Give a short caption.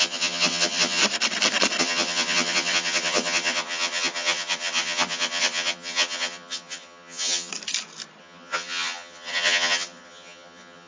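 Hand-tool work on wood: a loud knock.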